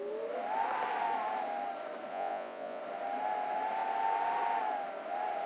Whistling Wind in Window 3 RX
Winter wind whistling through a crack in the window. Cleaned up a few thumps in iZotope RX.